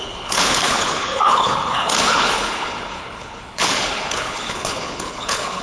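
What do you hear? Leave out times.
Badminton rally: rackets striking the shuttlecock in a string of sharp cracks at irregular intervals, with brief squeaks of court shoes between shots.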